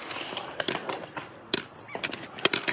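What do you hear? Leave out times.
Skateboards on a concrete skatepark: wheels rolling over the concrete, with scattered sharp board clacks and knocks at irregular intervals.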